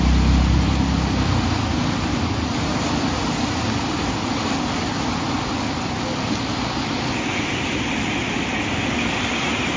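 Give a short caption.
Steady rushing roar of a muddy river in full flood, turbulent water churning past.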